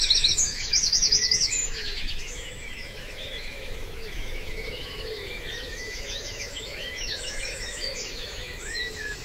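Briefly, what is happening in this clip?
Woodland birdsong.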